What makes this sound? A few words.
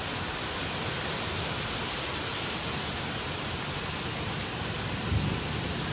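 rain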